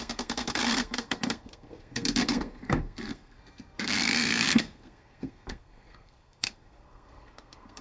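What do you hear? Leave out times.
Handling noises at a car's fuel filler: close rapid plastic clicks, rattles and rustles as a plastic fuel jug and the filler are worked.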